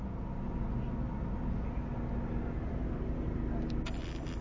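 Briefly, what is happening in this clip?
Steady road and engine rumble heard from inside a moving car's cabin.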